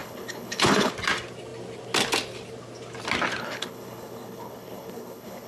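Small objects being handled and shifted on a desk: five short rustles and knocks in the first three and a half seconds, then only a faint steady hum.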